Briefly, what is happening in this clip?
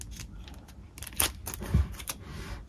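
Hands handling paper and plastic packing materials up close.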